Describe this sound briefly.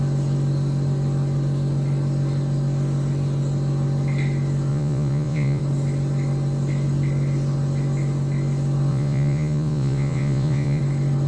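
A steady low machine hum with no change in level.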